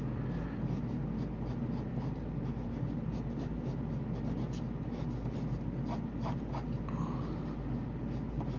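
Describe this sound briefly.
Pencil lead scratching on paper as a head is sketched, faint and steady, with a few sharper scratches.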